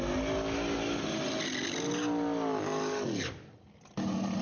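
Big-block Chevy V8 drag car engine revving hard, its pitch climbing, dipping and climbing again before cutting off about three and a half seconds in; after a short break an engine comes back holding a steady high note.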